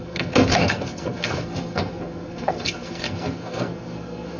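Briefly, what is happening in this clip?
Kitchen knife slicing a leek into rings on a plastic cutting board.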